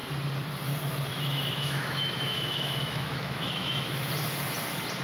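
Chalk drawing a line on a chalkboard, giving a few faint, brief high squeaks over a steady low room hum.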